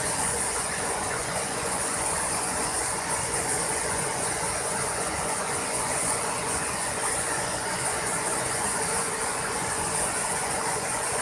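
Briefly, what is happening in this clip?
Waterfall: water pouring steadily over a wide, stepped rock ledge into a pool, a constant rushing hiss with a strong high-pitched edge.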